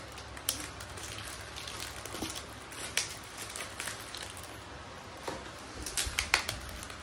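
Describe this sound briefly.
Thin plastic wrapping crinkling and rustling as it is peeled off a small slime container by hand.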